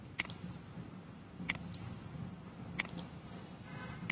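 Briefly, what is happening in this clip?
Computer mouse clicking over near silence.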